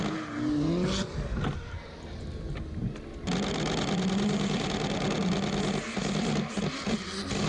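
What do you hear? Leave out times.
Two drift cars running a tandem lead-and-chase drift, their engines revving up and down.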